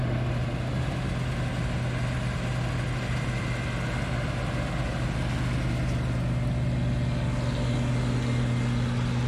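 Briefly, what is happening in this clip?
1983 New Holland 8060 combine harvester running at work in the field: a steady engine hum over the broad noise of the threshing machinery.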